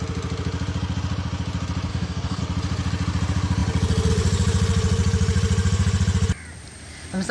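Honda scooter's single-cylinder four-stroke engine running at the exhaust silencer in a steady fast beat, picking up speed and loudness about three and a half seconds in. The sound cuts off suddenly about six and a half seconds in.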